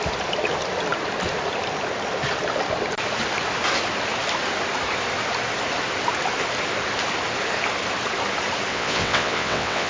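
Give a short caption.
Shallow jungle stream running over rocks: a steady rushing hiss. A few short, faint knocks stand out over it.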